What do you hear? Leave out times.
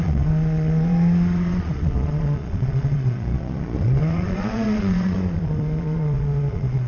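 Polaris RMK mountain snowmobile's two-stroke engine running under throttle through deep powder. It holds a steady pitch.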